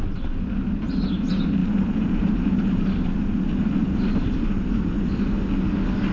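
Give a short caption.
Steady low rumble of riding noise: wind buffeting the microphone and tyres rolling on the street.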